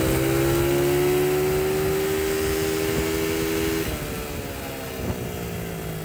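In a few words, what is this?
small engine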